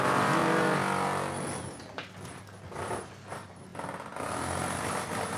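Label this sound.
vehicle engine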